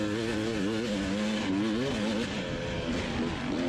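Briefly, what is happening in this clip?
2024 Beta RR 300 two-stroke enduro bike's single-cylinder engine, heard from on board, revving up and down over and over as it is ridden along a tight dirt trail.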